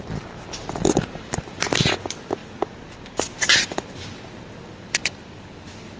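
Scattered faint clicks, knocks and light scuffs from the person filming moving down a wooden-floored hallway, the loudest a sharp knock about one and a half seconds in.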